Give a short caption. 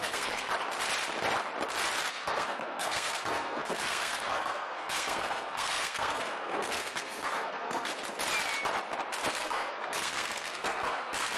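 Fireworks going off in a dense, rapid barrage of bangs and crackling, starting suddenly out of silence.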